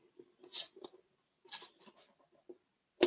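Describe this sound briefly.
Marker drawing on a whiteboard.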